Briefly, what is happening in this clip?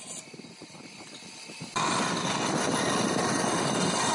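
Band saw running, its blade cutting curves through a pine board.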